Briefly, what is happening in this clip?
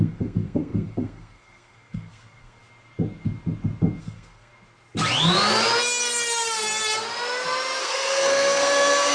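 A few short bursts of knocking.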